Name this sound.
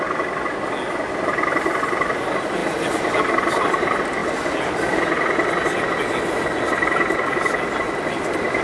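model locomotive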